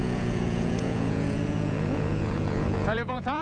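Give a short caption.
Honda CG 160 single-cylinder motorcycle engine running at steady high revs at speed, with wind rushing over the microphone.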